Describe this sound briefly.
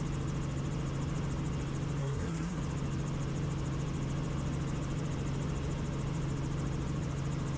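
Helicopter in flight: a steady, loud drone of engine and rotor noise with a strong low hum, unchanging throughout.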